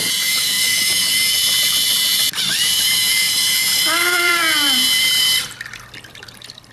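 Motor-driven LEGO Technic centrifugal water pump running, with water splashing over the model: a steady hiss with a thin high whine that cuts off suddenly about five and a half seconds in. There is a short click near the middle and a brief child's vocal sound about four seconds in.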